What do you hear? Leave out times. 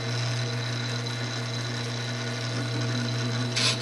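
Tormek T-3 wet grinder running with a steady low hum while a chisel held in its jig is ground on the wet stone.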